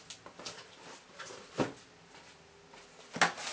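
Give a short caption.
Cardboard boxes and paper packaging being handled and set down on a tiled countertop: irregular knocks, taps and rustles.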